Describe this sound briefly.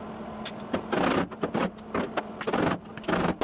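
Hammer blows on the sheet-steel rear fender of a 1953 Chevy truck as dents are roughed out: sharp metallic strikes at irregular intervals, singly and in quick bursts of several, over a steady low hum.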